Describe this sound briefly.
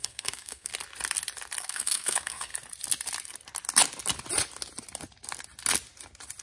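A 2009-10 SP Authentic hockey card pack being torn open by hand.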